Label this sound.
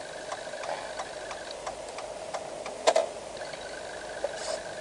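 turn signal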